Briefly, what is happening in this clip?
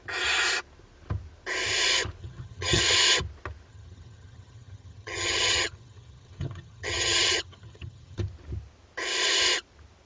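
Barn owl chicks giving their hissing, rasping begging calls, the 'snoring' of owlets asking for food.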